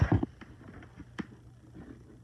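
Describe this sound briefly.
Scraping, rubbing and clicking of things being handled close to the microphone.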